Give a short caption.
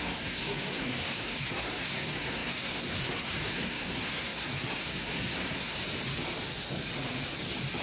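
Automatic corner-spout pouch sealing machine running: a steady mechanical clatter of its feed conveyor and rollers.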